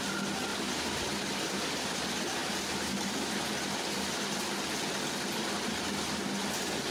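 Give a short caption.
Avocado packing-line conveyors and sorting machinery running: a steady mechanical rattle and hum with scattered sharp clicks and knocks.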